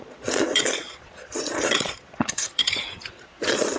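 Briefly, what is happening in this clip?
Spicy instant noodles being slurped in several long sucks, with wet chewing and a metal fork clicking and scraping on the plate in between.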